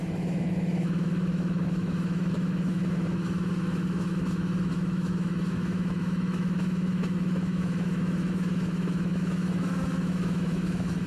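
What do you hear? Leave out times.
Class 55 Deltic locomotive's twin Napier Deltic two-stroke diesel engines running under power, heard from a carriage window with wind rush.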